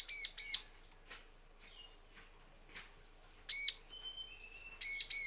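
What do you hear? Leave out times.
Bar-winged prinia (ciblek) calling.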